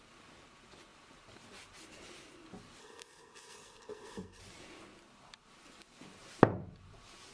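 Paintbrush strokes drawing wet paint across a flat wooden cabinet top, with a few light knocks and one sharp knock, the loudest sound, about two thirds of the way through.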